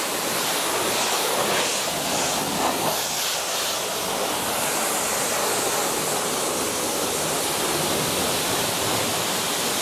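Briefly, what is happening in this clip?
Pressure-washer jet hissing steadily as it sprays onto a car's hood.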